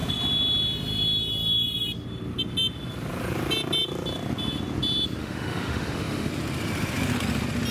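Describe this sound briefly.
A procession of motorcycles riding past one after another, their engines running continuously. Horns toot several times, in short high blasts.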